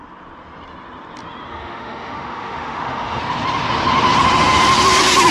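Electric RC speed-run car approaching fast and passing close by: the high whine of its motor and drivetrain grows steadily louder, then drops in pitch as it goes past near the end.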